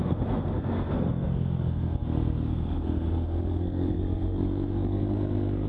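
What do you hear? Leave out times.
Honda Monkey 125's single-cylinder four-stroke engine running under way, heard from on the bike.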